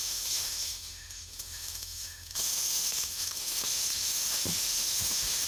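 Dry grass and thorny brush crackling and rustling as someone walks and pushes through it, much louder from about two seconds in, with a few soft footfalls.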